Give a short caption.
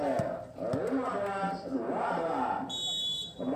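A man's voice talking throughout.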